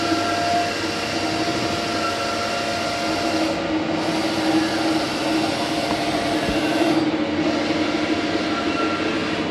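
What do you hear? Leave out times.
Mikron WF 51 D milling machine running under power.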